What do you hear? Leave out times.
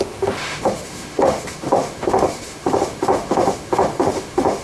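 Someone writing by hand.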